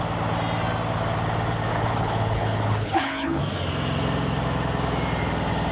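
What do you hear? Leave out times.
Kenworth T2000 semi's diesel engine running steadily as the truck pulls its fifth-wheel trailer slowly past.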